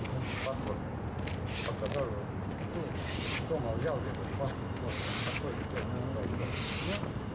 Tallinn, Harju
workers cleaning the wooden park benches with sandpaper